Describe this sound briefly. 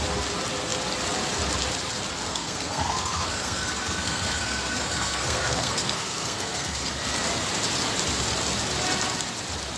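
Heavy rain mixed with hail pelting a street: a dense, steady hiss.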